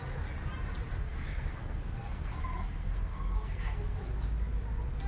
Traffic Sound, Sitting below the track, MRT train passes
Sony PCM D50+ Soundman OKM II
Beitou District, Taipei City, Taiwan, 18 July 2014, ~18:00